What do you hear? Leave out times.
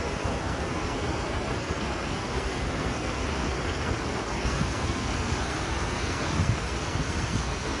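River water rushing over a low concrete weir and small stone cascades, a steady full rushing noise.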